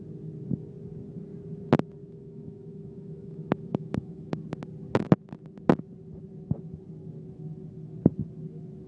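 Steady hum inside the cabin of an Airbus A321 taxiing, with a low drone and a higher steady tone. Over it come irregular sharp clicks and knocks, the loudest about one and a half and five and a half seconds in.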